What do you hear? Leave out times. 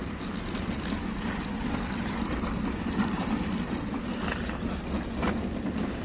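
Steady rolling rumble of a city street: passing traffic and a loaded shopping trolley pushed over the pavement.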